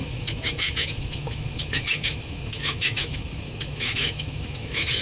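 Vegetable peeler scraping skin off a raw sweet potato in repeated short rasping strokes.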